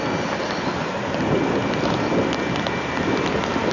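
Four KiwiRail DL-class diesel-electric locomotives rumbling heavily as the train approaches, with a faint steady high whine over the engine noise.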